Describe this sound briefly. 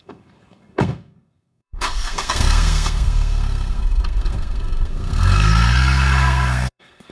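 A sharp click.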